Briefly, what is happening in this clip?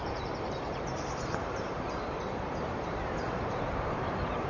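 Birds singing over a faint outdoor background.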